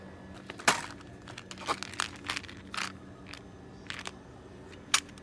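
Products being handled and taken off a shelf: a plastic tub and small cardboard mint boxes giving a string of irregular sharp clicks, knocks and crinkles. The loudest knocks come about half a second in and about four and a half seconds in.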